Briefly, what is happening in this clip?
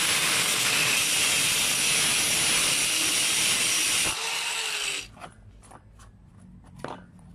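Angle grinder running and cutting slots into a small disc, a harsh steady grinding noise.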